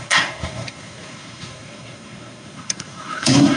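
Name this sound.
slide hammer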